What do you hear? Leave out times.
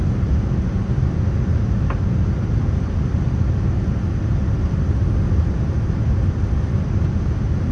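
Steady low rumble of a Boeing 787-9 airliner in flight, its engines and rushing airflow heard from inside the cabin.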